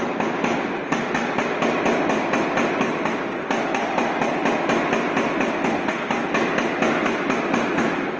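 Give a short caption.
Anyang 55 lb air power hammer striking a rapid, even train of blows with flat dies on red-hot 1.5-inch square steel bar, drawing it out to a taper.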